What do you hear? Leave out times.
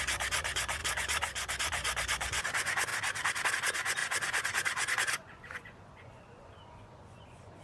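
Hand sanding of a pine push stick with a small sandpaper-wrapped sanding block, fast back-and-forth strokes of paper rubbing on wood.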